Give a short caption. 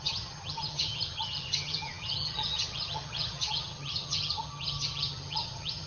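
Many small birds chirping rapidly and continuously over a steady low rumble.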